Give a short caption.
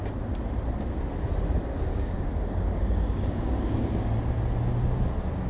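Steady road and wind noise from riding through city traffic.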